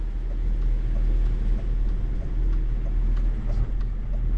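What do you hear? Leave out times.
Car engine idling steadily, heard from inside the cabin as a low hum.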